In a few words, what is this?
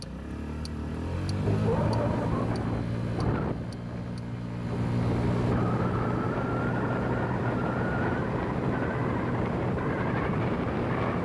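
motorcycle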